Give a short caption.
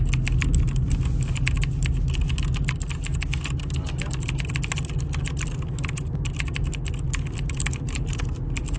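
Computer keyboard being typed on: rapid, irregular key clicks that continue without a break, over a steady low rumble.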